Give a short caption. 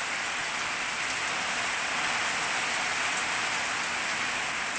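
Heavy tropical rain pouring down steadily, a dense even hiss of drops.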